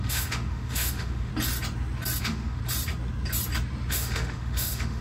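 Harmonic balancer installation tool being turned by hand to press the balancer onto the engine's crankshaft snout. It creaks rhythmically about twice a second, and there is one sharp knock right at the end.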